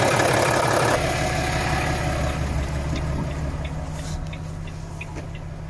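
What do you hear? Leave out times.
Volvo FH 540's 13-litre six-cylinder diesel idling steadily.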